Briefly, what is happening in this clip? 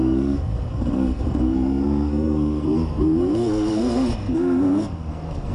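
2015 Beta 250RR's two-stroke single-cylinder engine under way on a trail, repeatedly revving up and backing off with the throttle, over a steady low rumble.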